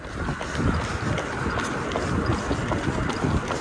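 Wind buffeting the microphone of a handheld camera carried on the move, with irregular soft footfalls on pavement underneath.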